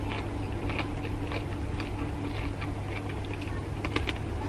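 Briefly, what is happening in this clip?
Close-up eating sounds: chewing with irregular wet mouth clicks and smacks, over a steady low hum.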